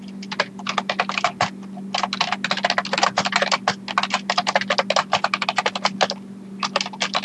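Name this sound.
keyboard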